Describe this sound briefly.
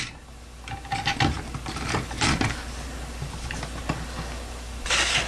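Plastic toy car-transporter trailer clicking and knocking as its top ramp is pulled up and set: scattered light clicks.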